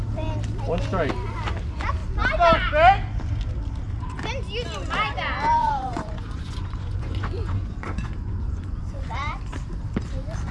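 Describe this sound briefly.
Voices shouting and calling out across a youth baseball field, in several short bursts over a steady low rumble of background noise.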